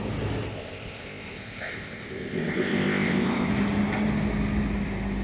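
Steady low hum of a motor vehicle's engine, getting louder about halfway through.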